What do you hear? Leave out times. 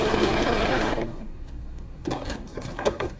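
Bernina sewing machine stitching straight quilting lines through a batting-backed fabric panel.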